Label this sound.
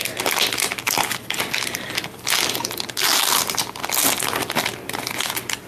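foil wrapper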